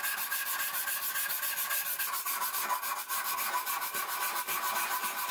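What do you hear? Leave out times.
Sandpaper rubbed by hand over a wooden screwdriver handle in rapid, continuous back-and-forth strokes.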